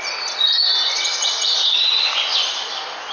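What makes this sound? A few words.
birds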